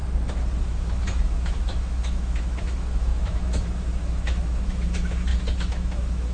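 Computer keyboard keys clicking in an irregular run of keystrokes as code is typed, over a steady low hum.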